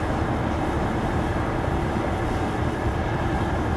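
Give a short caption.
A steady, unchanging mechanical rumble with a faint constant hum.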